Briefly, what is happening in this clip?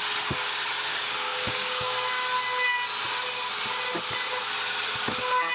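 Compact trim router running with a steady high whine as its bit cuts along the edge of a solid cedar board.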